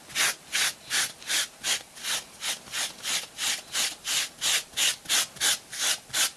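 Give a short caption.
Quick back-and-forth scrubbing strokes of a hand-held pet-hair brush on carpet, lifting cat hair stuck in the pile.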